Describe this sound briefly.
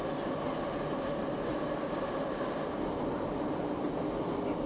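Soviet-type 81-717/714 metro train running at speed between stations: a loud, steady rumble of wheels and running gear.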